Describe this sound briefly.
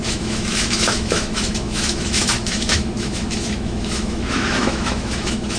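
Oiled potato and carrot pieces being spread by a gloved hand across a foil-lined baking pan: quiet, irregular soft clicks and crinkles of the foil.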